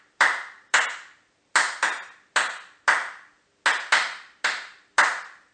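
Hand claps beating out the habanera rhythm: four claps to a bar, spaced long, short, even, even, with the bar repeating about every two seconds. Each clap rings briefly in the room.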